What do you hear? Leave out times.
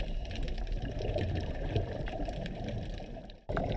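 Underwater ambience of a scuba dive.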